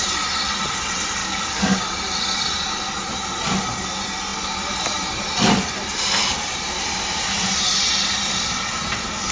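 Steam locomotive hissing steadily as it slowly draws its train of coaches away, with a few short dull thumps spaced a second or two apart, the strongest about halfway through.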